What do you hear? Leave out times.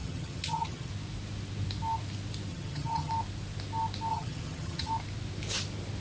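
Nokia 5130 XpressMusic keypad tones: short, faint beeps all at one pitch, one for each key press, each with a light key click. They come in two irregular runs of about eight to ten beeps.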